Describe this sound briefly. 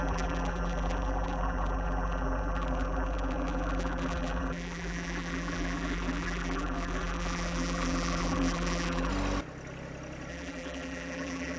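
John Deere 1025R sub-compact tractor's three-cylinder diesel engine running steadily.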